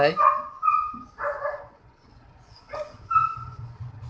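A dog barking in short yips, three times, with a sharp click just before the last one.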